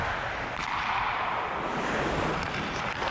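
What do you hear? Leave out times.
Ice hockey skate blades scraping and carving across the ice, with a few sharp clacks of sticks and puck.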